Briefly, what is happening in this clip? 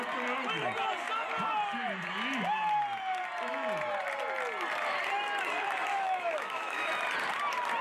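Stadium crowd cheering, yelling and clapping as a 4x400 m relay race finishes, with one man's voice close by shouting in several bursts.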